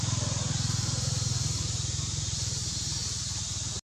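An engine running steadily, with a fast even low pulse, over a steady high hiss. The sound cuts off suddenly near the end.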